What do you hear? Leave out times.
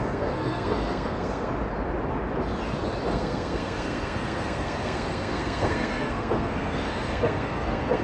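Freight cars (tank cars and covered hoppers) rolling steadily across a steel girder bridge: a continuous rumble and rattle of wheels on rail, with a few sharp clicks from the wheels.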